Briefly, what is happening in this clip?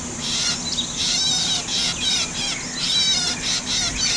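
Dawn chorus: birds calling in short bursts of chirps and trills, some spells busier than others, over a steady high-pitched insect drone.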